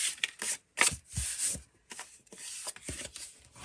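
Paper being folded and burnished with a bone folder: a series of separate scraping swipes and rustles of paper handled against the table.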